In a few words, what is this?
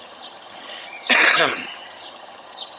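cough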